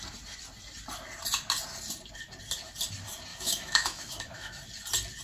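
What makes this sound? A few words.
spoon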